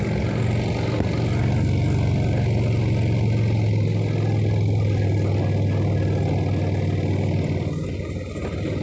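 Motor scooter engine running steadily while riding, under a broad rush of wind over the microphone. The engine note and overall level drop briefly about eight seconds in, then pick up again.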